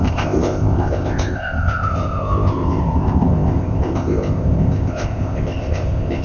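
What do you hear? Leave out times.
New York City subway train running on elevated track, a loud steady rumble of wheels and car noise.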